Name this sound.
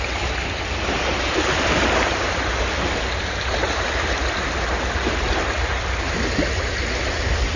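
sea waves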